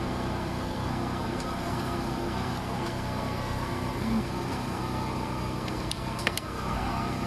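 Motor vehicle engine idling steadily, a constant hum, with a couple of light clicks about six seconds in.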